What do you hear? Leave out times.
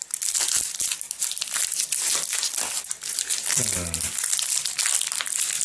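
Thin plastic wrapper of a Milka Tender cake bar crinkling and rustling in the hand as it is torn open and peeled back, in a dense run of irregular crackles.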